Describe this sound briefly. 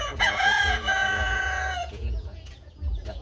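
Rooster crowing.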